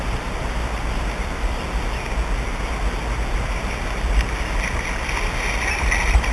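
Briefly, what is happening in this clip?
Steady low wind rumble on the microphone.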